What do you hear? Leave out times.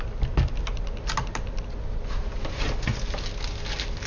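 Plastic clicks and rattles of a laptop keyboard being pried up and worked loose from its retaining tabs, with keys clattering as it is handled.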